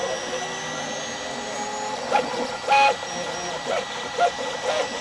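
FDM 3D printer printing: a steady fan hiss under the whine of its stepper motors, which glides up and down in pitch as the print head moves. Several short, louder chirps come from quick moves from about two seconds in, and the sound cuts off suddenly near the end.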